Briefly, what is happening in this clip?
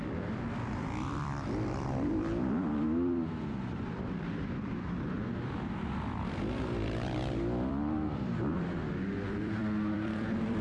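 Dirt bike engine revving hard and dropping off again and again as the rider accelerates, shifts and brakes around the track, heard from the rider's helmet.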